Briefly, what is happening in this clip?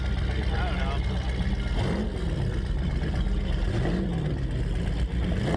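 Twin Mercury 1350 engines of an MTI 48-foot catamaran running at low speed with a steady low drone.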